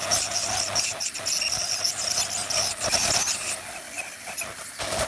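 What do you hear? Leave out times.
Ultrasonic dental scaler whining at a steady high pitch, with its tip scraping and clicking against a poodle's teeth as it chips off tartar.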